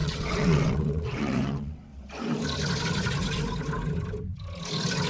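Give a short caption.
Designed monster roar for the Tarakava, built from walrus and crocodile sounds with vocoder and lowered pitch.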